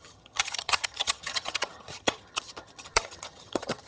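A thin plastic colour gel and its ring holder being handled and pressed together by hand: irregular small crinkles and clicks, with a few sharper clicks.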